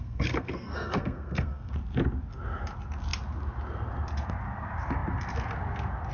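Scattered clicks, taps and light scrapes of a Winchester/Daisy 4x32 scope being handled and seated in its metal mounting rings on an air rifle, over a steady low hum.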